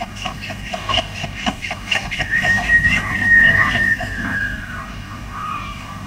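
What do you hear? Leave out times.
Muscovy ducks calling softly.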